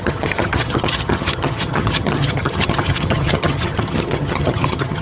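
Two runners' shoes striking a concrete path in quick, light footfalls at a high cadence, several steps a second.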